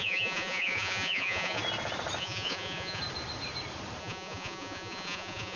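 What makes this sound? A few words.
bird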